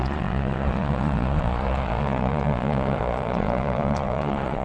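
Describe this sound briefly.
Steady wind buffeting the microphone, a low rumbling rush, over a wind-rippled lake.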